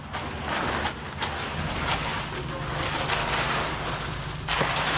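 An engine running steadily, with intermittent scraping, knocks and a louder noisy rush near the end.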